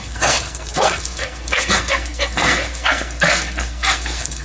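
Dogs panting, short breathy puffs coming at irregular intervals.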